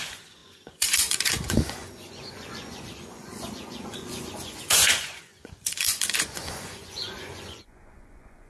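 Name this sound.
air rifle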